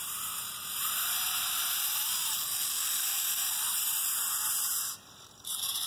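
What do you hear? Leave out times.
Small electric motors and gears of a motorized toy Cat skid steer whirring with a high buzz as it drives in sand, the pitch wavering up and down.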